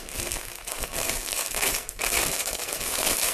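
Clear plastic bags of diamond-painting drills crinkling as they are picked up and handled, in irregular rustles and crackles.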